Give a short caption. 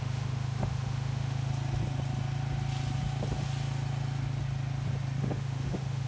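Motorcycle engine of a Cambodian tuk-tuk running steadily as it tows the passenger carriage, heard from inside the carriage, with light rattles and knocks scattered through.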